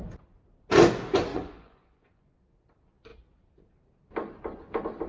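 Clicks and clunks of hand work on a van door's window mechanism and inner door panel. Two loud clatters come about half a second in, then a quiet stretch, then a run of quick knocks near the end.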